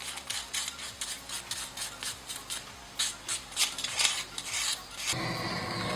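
Quick rasping strokes of a hand tool rubbed along the edge of a piece of leather, about three or four a second. About five seconds in comes a louder, rougher scrape lasting about a second, cut off by a sharp click.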